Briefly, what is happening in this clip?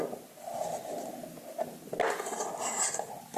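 Hard plastic speaker housing being handled and fitted together on a workbench: irregular clicks, taps and knocks of plastic, with short stretches of denser clatter.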